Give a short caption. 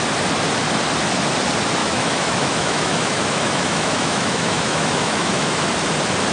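River rapids rushing over a sloping bedrock ledge: a steady, unbroken rush of white water.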